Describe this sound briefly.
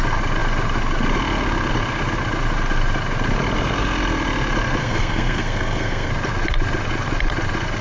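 Beta dirt bike engine running steadily at low revs on a steep downhill trail.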